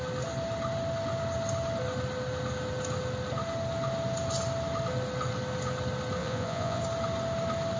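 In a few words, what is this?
crossing signal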